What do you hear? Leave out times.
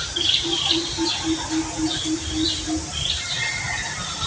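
Many small birds chirping and calling over one another, with a steady high insect hiss beneath.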